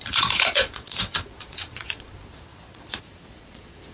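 Paper strips and sticky tape being handled and pressed down onto card: a few short crinkly rustles in the first second and a half, then a single light tick about three seconds in.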